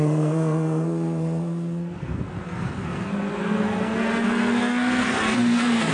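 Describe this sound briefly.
Renault Clio Sport rally car's four-cylinder engine revving hard, its pitch climbing and dropping again and again through gear changes and braking.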